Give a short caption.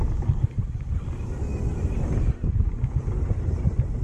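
Wind buffeting the camera microphone as a downhill mountain bike descends fast over a dry dirt trail. Beneath the wind, the tyres rumble on the dirt and the bike rattles with many small knocks over the bumps.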